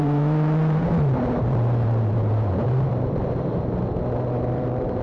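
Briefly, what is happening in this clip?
Motorcycle engine running while riding.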